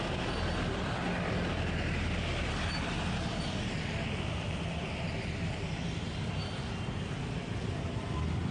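Steady road traffic noise beside a rain-wet highway: a continuous low rumble with a hiss over it and no distinct passes or events.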